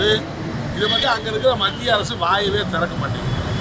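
A man speaking Tamil in a steady flow, over a constant low background rumble.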